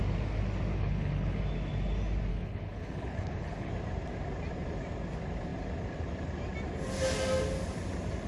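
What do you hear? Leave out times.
Large bus's diesel engine rumbling as the coach pulls away from the terminal shelter.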